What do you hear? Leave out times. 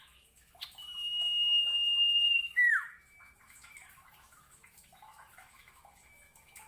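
Common iora (sirtu) singing.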